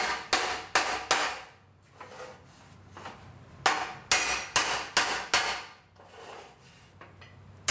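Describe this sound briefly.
Ball-peen hammer striking a bent steel pickup-bed cross sill over an anvil to straighten it: two runs of about five ringing metal blows.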